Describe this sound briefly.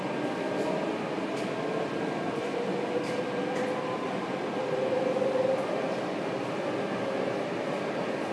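Taipei Metro Red Line train heard from inside the car as it pulls away from a station and gathers speed. A steady running rumble carries whining tones that slowly rise in pitch as the train accelerates, with a few faint clicks.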